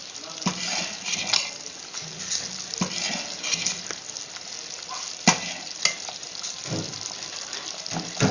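A spoon stirring thick, boiling kadhi (gram-flour and yogurt curry) in a steel pot, scraping through the curry with a low bubbling, and knocking sharply against the pot a few times, loudest about halfway through and near the end.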